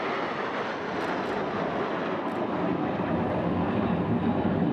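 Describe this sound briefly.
Military jet aircraft in flight.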